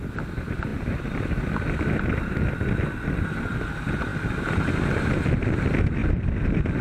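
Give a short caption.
Honda CB500 parallel-twin engine running at speed on track, under heavy wind rush over the camera's microphone.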